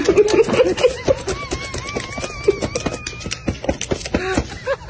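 Laptop keys clicking in quick, irregular taps under the feet of a white-bellied caique hopping on the keyboard, with a wavering whistled tone in the middle.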